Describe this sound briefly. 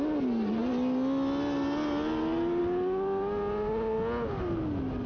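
600cc micro sprint's motorcycle-based engine racing on a dirt oval, its pitch climbing as it accelerates and dropping sharply as it lifts for the turns, over and over.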